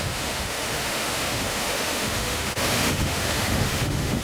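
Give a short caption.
Nelson Falls waterfall rushing: a steady, full roar of falling water.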